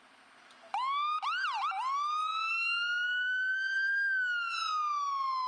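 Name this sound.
ambulance siren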